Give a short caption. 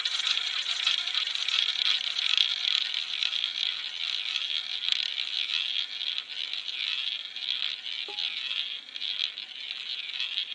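A roulette ball rolling round the track of a spinning casino roulette wheel, a steady whirring that slowly fades as the ball loses speed.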